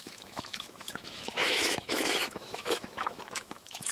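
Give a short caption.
Close-up eating sounds of someone biting and chewing red-braised lamb ribs: irregular wet crunches and mouth clicks.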